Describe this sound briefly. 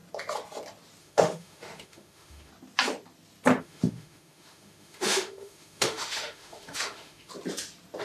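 Paperback books being picked up off a table and stacked one on another: a run of irregular soft knocks and short slides, each book set down on the pile.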